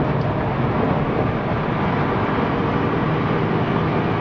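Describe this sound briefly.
Bus engine and road noise heard from inside the cabin: a steady drone as the bus drives along at an even speed.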